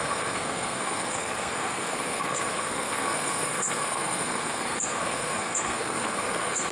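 Short, high-pitched insect chirps repeating irregularly, about one a second, over a faint steady hiss of open-air ambience, with a single sharp click about six and a half seconds in.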